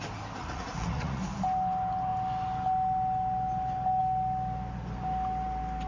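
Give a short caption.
2004 Cadillac Escalade's V8 being started from inside the cabin: a short crank.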